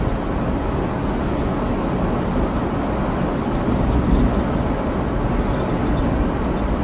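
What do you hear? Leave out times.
Volkswagen T4 camper van driving at road speed: a steady mix of engine and tyre noise heard from inside the cab.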